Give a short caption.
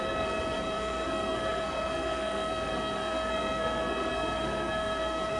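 Steady drone of a helicopter's engine with a constant high whine over a rushing noise, unchanging in pitch.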